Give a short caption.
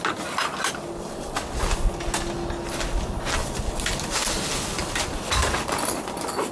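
Camping gear being handled and packed: a bamboo folding table and other wooden and metal pieces give repeated clicks, knocks and clinks.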